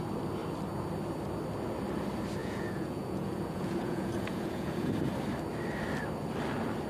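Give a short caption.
Breath blown in short bursts onto a smouldering tinder nest of paper tissue, lit from char cloth, to coax it into flame.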